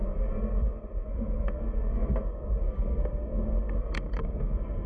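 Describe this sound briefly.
Steady wind rush and tyre rumble on a road bike's handlebar-mounted action camera as the bike rolls along pavement.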